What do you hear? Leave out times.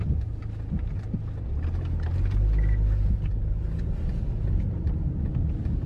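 Car driving, heard from inside the cabin.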